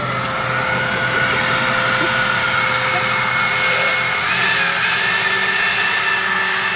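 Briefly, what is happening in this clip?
Leaf blower running steadily at a raised speed, a continuous rushing air noise with a held whine.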